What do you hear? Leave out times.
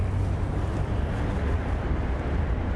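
Steady city traffic noise with a strong low rumble.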